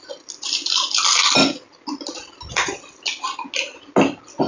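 Close-up eating sounds: crunchy bites and chewing of crispy breaded fried chicken, with a few light clicks of a spoon against a ceramic bowl.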